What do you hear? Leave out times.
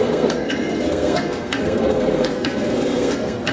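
Automatic CNC wire-bending machine running: a dense, fast mechanical clatter.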